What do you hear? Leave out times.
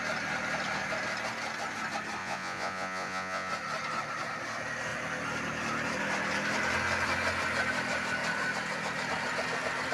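A Unique motorcycle's engine runs steadily under load, turning a chaff cutter's flywheel through its rear wheel. Over it comes the fast chatter of the cutter's blades chopping fodder stalks as they are fed in. The engine note sags and recovers a few times as bundles go through.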